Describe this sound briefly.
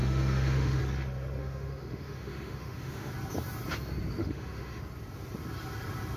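Mercedes-Benz 1620 truck's six-cylinder diesel engine running on the road, heard from inside the cab with a steady low rumble.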